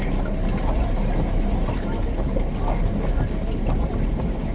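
Steady low rumble and slosh of floodwater around a car moving slowly through deep water as it pushes a stalled car ahead of it, with the engine running low underneath.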